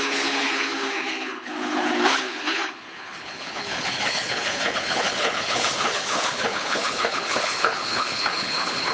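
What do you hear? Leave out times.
Union Pacific 844, a 4-8-4 steam locomotive, blowing its whistle: a long blast of several notes sounding together.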